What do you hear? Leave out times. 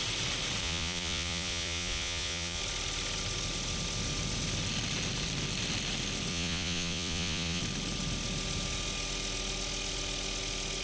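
Helicopter engine and rotor running steadily in flight, heard from inside the open, doors-off cabin with wind rushing past the microphone.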